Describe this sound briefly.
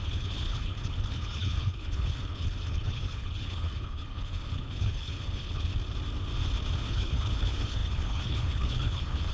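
Motorcycle cruising at steady road speed, picked up by a camera mounted on the bike: a steady low engine and road rumble mixed with wind rushing over the microphone.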